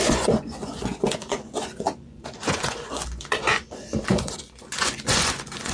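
Clear plastic parts bags crinkling and rustling as they are handled and lifted out of an opened cardboard box, in irregular crackles.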